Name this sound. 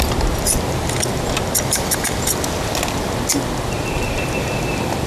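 fishing tackle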